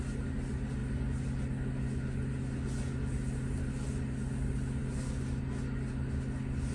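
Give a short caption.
Steady low electrical or mechanical hum, like a fan or appliance running, unchanging throughout.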